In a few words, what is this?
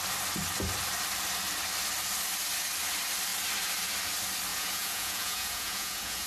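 frying sizzle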